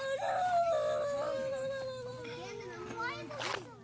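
A long, high-pitched whining cry that slowly falls in pitch over about three seconds, followed by a brief rustle near the end.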